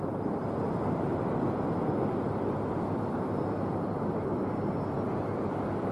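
Model A-10 Thunderbolt II jet flying overhead: a steady rushing noise, with a faint high whine that fades out about five seconds in.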